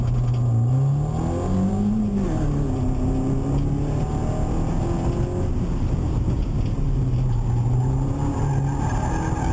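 Ford ZX2's four-cylinder engine under hard acceleration on an autocross run, heard from inside the cabin. Its pitch climbs to a peak about one and a half seconds in, drops at a shift, then rises and falls as the driver accelerates and lifts between cones.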